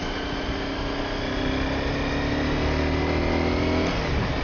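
A Honda CBR 250R's single-cylinder engine pulls under throttle while riding, its pitch and loudness rising steadily for about four seconds. Near the end the pitch drops suddenly as the throttle is rolled off or a gear is changed.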